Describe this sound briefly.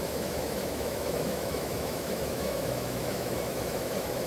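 Steady rushing of a shallow mountain stream flowing over and between rocks.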